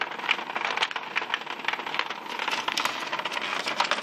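Battery-powered Hexbug vibrating robot toys rattling against a plastic habitat, a dense, irregular clicking and clattering.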